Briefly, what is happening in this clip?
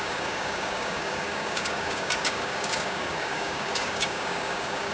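Steady cockpit hum and airflow noise in a Boeing 737 Classic full flight simulator.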